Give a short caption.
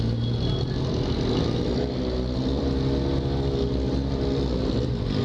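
Yamaha XJ6's inline-four engine with a loud aftermarket exhaust, ridden at low speed.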